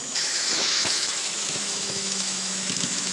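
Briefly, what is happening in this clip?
N-scale model passenger train running on its track.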